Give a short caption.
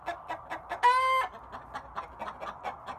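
A flock of chickens clucking in quick short notes while they feed.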